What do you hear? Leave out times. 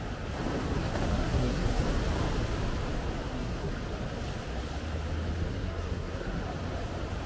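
Small ocean waves breaking and washing up a sandy beach against rocks.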